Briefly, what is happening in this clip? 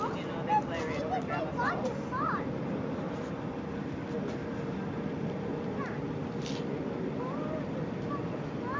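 Airbus A320 airliner's jet engines running steadily at low power as it rolls along the runway after landing: a continuous low rumble with a steady whine.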